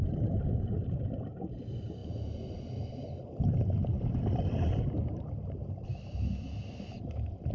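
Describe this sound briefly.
Underwater sound of a scuba diver breathing through a regulator.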